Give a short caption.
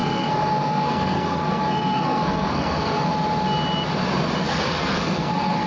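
The Boeing 787-8's Rolls-Royce Trent engines running at idle, a loud steady rush with a steady whine.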